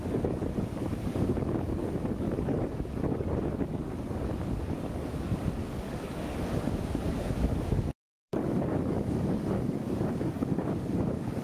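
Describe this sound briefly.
Surf breaking and washing up a sandy beach, with strong wind buffeting the microphone in a heavy low rumble.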